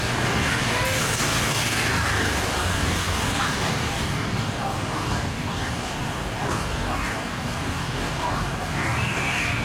Soundscapes > Urban
Pai Walking Street Market – Endless Waves of Motorbikes
Recorded at Pai Walking Street market, Thailand, around 5:30 PM. Numerous motorbikes continuously arrive to meet vendors for deliveries, forming an endless flow through the street. Within this dense traffic, voices of people working, rustling plastic bags as goods are packed, and occasional bird calls reveal the everyday rhythm of life inside the chaos.
motorbikes, market, field-recording